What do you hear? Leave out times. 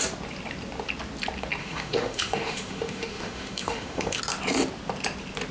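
Close-miked wet chewing and lip smacking of a person eating spicy seblak noodles in broth, many small clicks and squelches.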